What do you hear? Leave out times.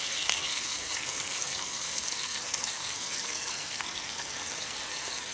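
Small waterfalls of a backyard koi pond splashing and trickling steadily into the pond.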